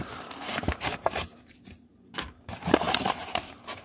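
Thin cardboard blind-box packaging being torn open by hand along its perforated flap: irregular rustling and tearing with several short sharp clicks.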